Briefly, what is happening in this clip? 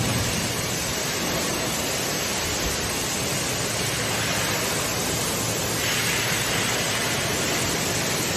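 Robotic gas-metal-arc (MIG/MAG) welding arcs hissing steadily.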